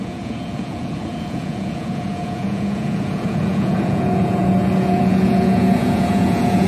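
Indian Railways WAG-9 electric locomotive hauling a freight train, approaching and passing close by. It grows steadily louder, and its steady hum and higher whine come out plainly over the rumble from about halfway through.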